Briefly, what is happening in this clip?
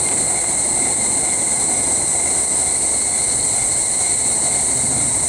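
Railway level-crossing warning bell ringing steadily while the crossing is closed, over insects buzzing high and steady. A low rumble sits underneath.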